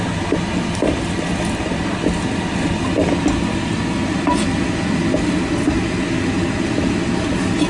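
A cleaver knife knocking and scraping on a wooden cutting board while herring are filleted and their bones cut away: about ten short, scattered knocks over a steady background hum.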